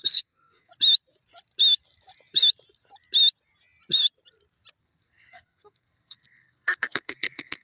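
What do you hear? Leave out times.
Grey francolin calling.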